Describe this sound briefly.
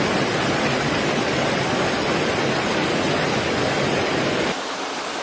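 Shallow stream rushing over rocks: a steady rush of flowing water.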